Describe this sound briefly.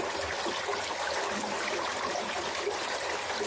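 Water of a small rocky river running steadily.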